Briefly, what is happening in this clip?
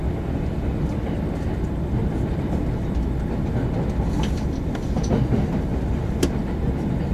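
Commuter train running, heard from inside a passenger car: a steady low rumble of wheels on rail with scattered sharp clicks.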